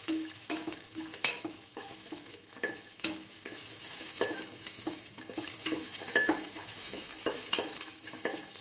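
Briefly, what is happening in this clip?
Green bell pepper pieces, shallots and garlic sizzling in oil in a stainless steel pan while being stirred, with frequent clicks and scrapes of the stirring utensil against the pan.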